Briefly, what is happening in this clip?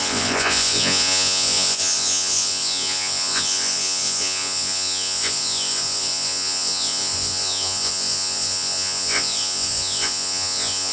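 A steady, high-pitched insect chorus, with scattered sharp knocks and clatters of bamboo poles being handled and laid onto a log frame.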